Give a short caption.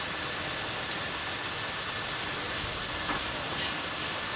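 Steady outdoor background noise with indistinct voices and a thin steady whine.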